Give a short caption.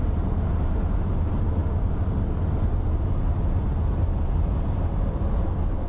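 Vintage Leisure Travel Van camper van driving on the highway.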